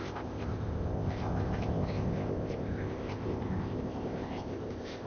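Boots and a dog's paws scuffing and crunching in deep snow, over a steady low hum.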